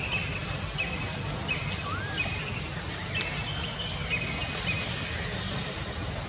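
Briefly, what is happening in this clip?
Outdoor woodland ambience: a steady high insect drone over a low rumble.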